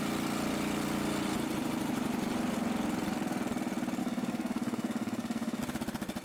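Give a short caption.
Kohler Magnum 8 single-cylinder engine on a Troy-Bilt Horse rototiller running steadily on a newly replaced fuel pump, after a no-start caused by a bad pump.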